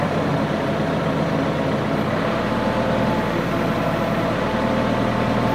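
An engine idling steadily, with a faint steady whine over it.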